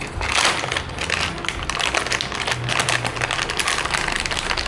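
Clear plastic packaging crinkling and crackling as it is handled and pulled open by hand, a run of irregular crackles with a louder one about half a second in.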